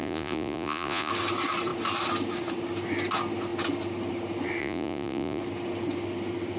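Metal diesel injector pipes, bolts and washers clinking and rattling in an aluminium basin as they are sorted by hand: a burst of clatter about a half to two seconds in, then a couple of single clinks. A steady low hum runs underneath.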